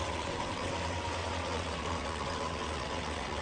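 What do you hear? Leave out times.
Race truck engine idling with a steady low rumble.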